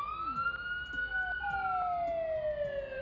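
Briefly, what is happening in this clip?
Fire engine siren wailing.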